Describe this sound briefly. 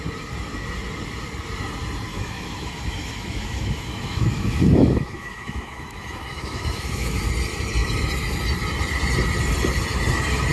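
Bulleid light pacific steam locomotive No. 34070 drawing into the station and passing close by with a rush of steam and rail noise, loudest as it goes past. Its coaches follow, with a high, steady squeal of brakes and wheels as the train slows along the platform.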